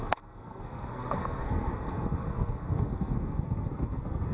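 Road and wind noise inside a moving car: a steady low rumble. A sharp click comes about a third of a second in, after which the noise drops and builds back up over the next second.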